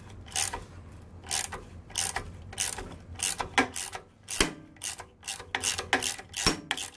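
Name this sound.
vise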